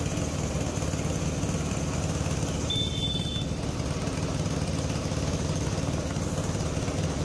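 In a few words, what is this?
spray gun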